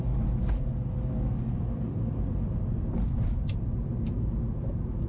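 Car engine and road noise heard from inside the cabin while driving: a steady low rumble, with a few faint short clicks.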